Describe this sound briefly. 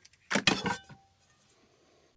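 Kitchen prep: a knife tapping through broccoli onto a plastic cutting board in scattered sharp clicks and knocks.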